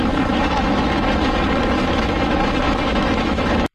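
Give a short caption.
A BMW S1000XR's inline-four engine runs steadily while the motorcycle is ridden along, heard from the rider's chest-mounted camera.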